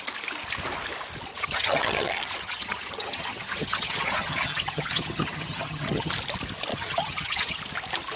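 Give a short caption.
Paddle strokes splashing and dripping beside a wooden sit-on-top outrigger canoe, with water lapping at the hull.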